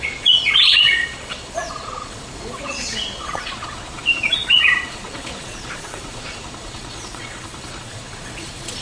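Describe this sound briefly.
Birds chirping and calling.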